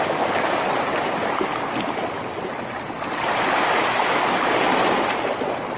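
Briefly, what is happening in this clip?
Atlantic Ocean surf.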